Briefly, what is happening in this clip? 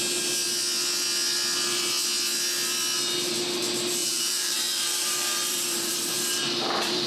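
Benchtop thickness planer planing panels of pallet-wood strips, in two long runs with a quieter gap between them.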